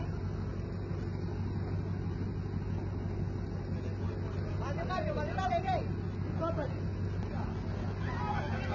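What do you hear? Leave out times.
A passenger ship's engine running with a steady low drone.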